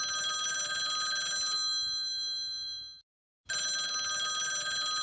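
Telephone ringing: a trilling bell ring that stops about three seconds in and starts again half a second later.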